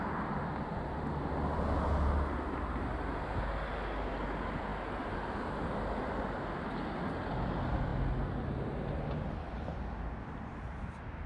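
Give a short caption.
City street traffic.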